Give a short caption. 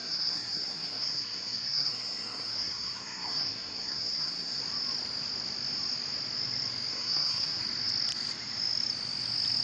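A steady, high-pitched insect chorus, trilling without a break, over a low even background noise.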